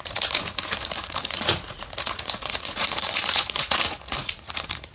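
Thin plastic packaging bag crinkling and crackling in quick, irregular bursts as it is handled and tiny plastic miniature pieces are taken out of it.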